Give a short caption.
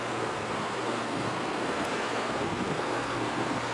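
Fast, turbulent floodwater of a river in spate, churning and breaking into white water over a submerged railing: a steady rushing of water.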